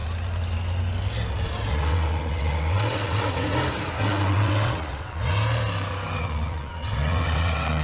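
Monster truck engine running hard and revving, the revs dropping briefly about five seconds in and again about seven seconds in before climbing again.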